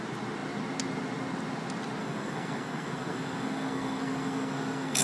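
Steady low hum of running vehicle engines and ship machinery on a ferry's enclosed car deck, heard from inside a car. A short sharp knock stands out just before the end.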